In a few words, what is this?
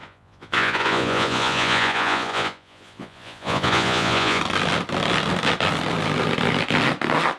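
scraping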